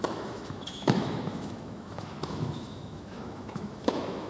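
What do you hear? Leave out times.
Tennis rally on an indoor hard court: ball struck by racquets several times, each hit echoing in the hall, with brief shoe squeaks between shots.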